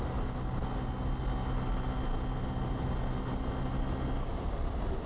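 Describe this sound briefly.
Motorcycle engine running at a steady cruise, heard from the rider's seat with wind and road noise.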